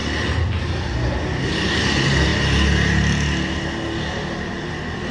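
A motor vehicle passing, its engine noise swelling to a peak about three seconds in and then fading, over a steady high tone.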